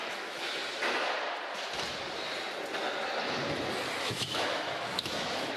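BMX bike riding on plywood skatepark ramps inside a large hall: the tyres roll and rumble, with several hard thuds of landings and wheel impacts.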